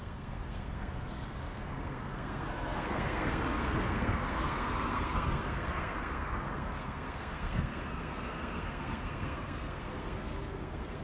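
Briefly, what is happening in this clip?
City street traffic: a steady low rumble of engines and tyres.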